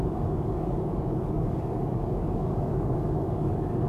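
Steady low road and tyre noise inside the cabin of a Tesla Model 3, an electric car, cruising at about 56 mph on the freeway.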